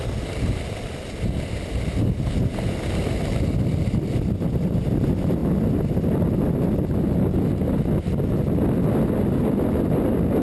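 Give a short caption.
Steady low rumble of a luge sled sliding at about 30 km/h down a groomed snow track, its runners running over the ridged snow, mixed with wind on the microphone.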